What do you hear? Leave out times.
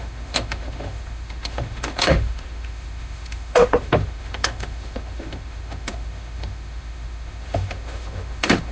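Pliers working a spring clamp off a coolant hose: irregular metallic clicks and knocks, three of them much sharper than the rest, over a steady low hum.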